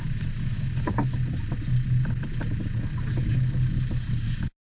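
Small fishing boat's engine running with a steady low hum, water washing and slapping against the hull. It cuts off abruptly near the end.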